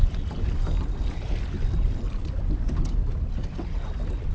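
Wind rumbling on the microphone, with water lapping against a small boat's hull.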